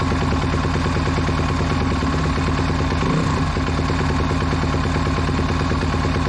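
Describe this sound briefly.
A 2007 Suzuki RM-Z250's single-cylinder four-stroke engine idling steadily, not yet fully warm.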